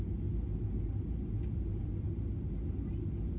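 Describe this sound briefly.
Steady low rumble inside the cabin of a Boeing 737-800 airliner, engine and airflow noise heard from a window seat.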